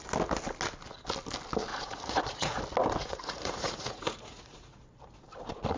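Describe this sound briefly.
Clear plastic shrink-wrap crinkling and cardboard tearing as a trading card blaster box is unwrapped and opened.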